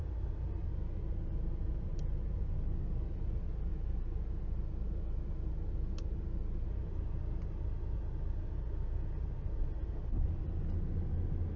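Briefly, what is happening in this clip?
Truck's diesel engine running steadily at low speed, heard from inside the cab.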